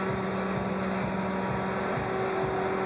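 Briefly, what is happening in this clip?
Radio-controlled scale model Eurocopter EC145 helicopter hovering, its motor and rotors making a loud, steady whirring hum that holds one pitch throughout.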